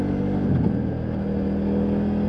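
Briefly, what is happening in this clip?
Ducati Multistrada V4 Rally's 1158 cc V4 engine and exhaust under way, heard from the rider's seat.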